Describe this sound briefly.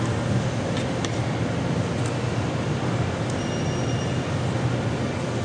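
Steady low mechanical drone of ventilation machinery, with a few faint ticks of a fillet knife on a plastic cutting board as a rockfish fillet is trimmed.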